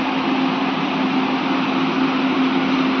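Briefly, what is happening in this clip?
Steady motor hum, one even tone over a constant hiss, with no change in it.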